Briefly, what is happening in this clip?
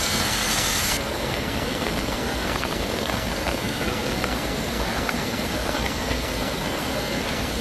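Steady rushing noise of a flooding, bank-full river in heavy rain.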